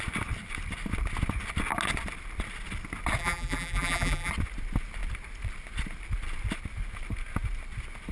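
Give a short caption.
Gary Fisher HiFi Pro Carbon mountain bike rolling fast down a bumpy dirt trail: tyre noise and a steady rattle of the bike over the rough ground, with wind rumbling on the camera microphone.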